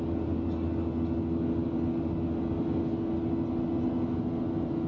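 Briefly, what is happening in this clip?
Boeing 737 jet engines and rushing air droning steadily in the cabin during the climb-out after takeoff: a broad low roar with a steady hum of several tones on top.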